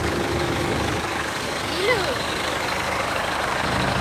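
Mitsubishi Fuso Canter light trucks' diesel engines idling with a steady low hum. A short voice rises and falls about two seconds in.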